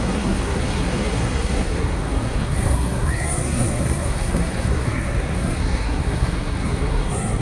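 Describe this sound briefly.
Outdoor ambience: a steady low rumble like distant traffic, with a few faint bird chirps now and then.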